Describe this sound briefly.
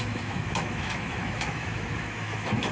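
Cat 312 hydraulic excavator's diesel engine running steadily under digging load. A few sharp knocks and clanks come from the bucket and arm as it scoops and swings wet mud.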